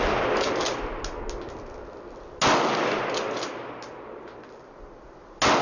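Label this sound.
rifle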